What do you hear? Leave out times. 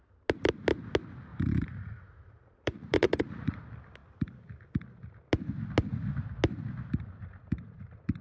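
Multi-shot consumer firework cake firing continuously.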